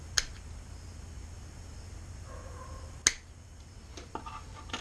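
Metal grille mesh being cut with hand snips: two sharp snips about three seconds apart, then light rustling and clinking as the mesh is handled.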